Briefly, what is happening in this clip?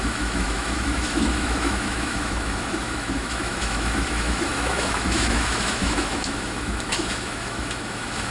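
An off-road vehicle drives slowly over a rough, rocky trail: a steady low engine and drivetrain rumble, with a few sharp clicks and knocks from the bumpy ground.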